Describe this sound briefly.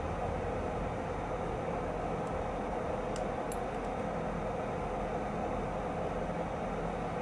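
Steady background hiss with a low hum, unchanging throughout, with a few faint small clicks from tweezers handling the phone's board and cables.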